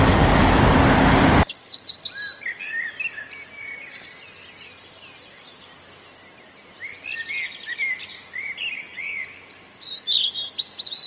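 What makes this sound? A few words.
birds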